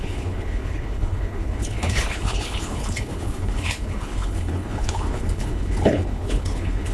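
Water poured from a steel vessel into a pot of curry, splashing into the liquid. A ladle then stirs it with a few light clinks against the metal pot.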